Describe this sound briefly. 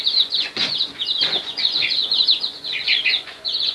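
Small birds chirping rapidly and without pause, many quick, high, falling chirps overlapping, with now and then a short, lower clucking call from the caged fowl beneath them.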